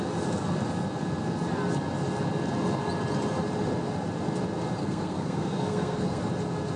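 Steady in-cabin rumble of an Airbus A321 on approach with flaps extended, from engine and airflow noise, with a faint steady hum above it.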